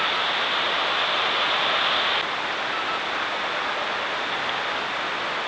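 Steady hiss from a Browning trail camera's microphone recording a quiet night yard, with no animal calls or footsteps standing out. It is a little louder and brighter at first and drops slightly, abruptly, about two seconds in.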